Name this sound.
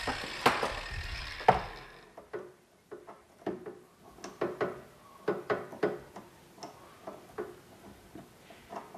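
angle grinder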